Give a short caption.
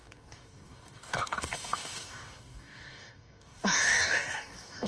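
An axe splitting firewood.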